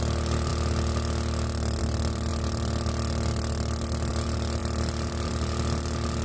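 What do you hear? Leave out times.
The "224" boat motor running steadily at a constant cruising speed, driving a 7-inch two-blade prop on a flat-bottom jon boat. The pitch stays even throughout.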